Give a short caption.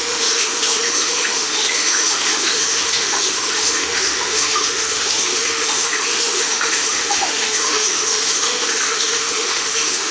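Tap water from a chrome mixer faucet running in a thin stream into a ceramic washbasin and down its open drain: a steady, even hiss.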